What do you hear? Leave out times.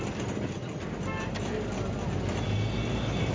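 Steady city road traffic noise heard from a moving vehicle, with voices mixed in.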